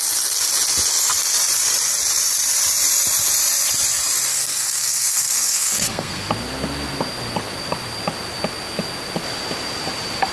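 Whole snakehead fish grilling over hot embers, a steady sizzling hiss. About six seconds in it cuts off abruptly, giving way to quieter, regular light knocks, about two or three a second, from a pestle in a clay mortar, over a thin steady high tone.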